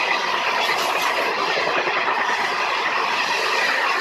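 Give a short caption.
Passenger coaches of an Indian Railways express train rolling past at speed: a steady heavy rumble of wheels clattering over the rail joints, with a thin high squeal from the wheels.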